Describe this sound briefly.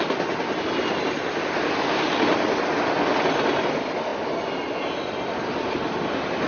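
Autorack freight cars rolling past on steel wheels.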